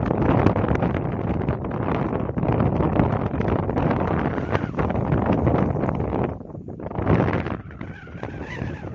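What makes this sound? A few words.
wind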